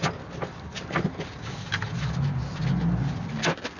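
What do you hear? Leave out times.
Hand grip being pushed and worked by hand onto the tubular grab handle of a snowmobile seat backrest: rubbing and scattered light clicks and knocks.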